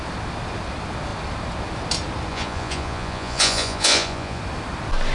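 Two sharp clacks of tableware about half a second apart, each ringing briefly, over a steady low background hiss.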